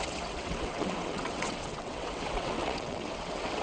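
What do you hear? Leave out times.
Elephants wading and splashing in a shallow waterhole, with a run of irregular splashes, over wind noise on the microphone.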